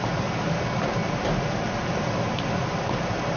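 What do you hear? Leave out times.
Chopped onion and garlic sizzling in oil in a frying pan. A few light clicks come first.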